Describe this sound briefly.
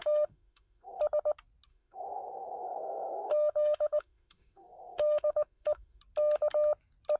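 Morse code (CW) from a Xiegu X6100 transceiver: a single steady beep of about 600 Hz keyed on and off in runs of dots and dashes.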